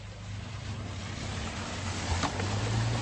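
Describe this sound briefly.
Chevrolet Colorado pickup's engine revving up and down as the truck drives along a muddy trail, with tyres working through mud and wind on the microphone.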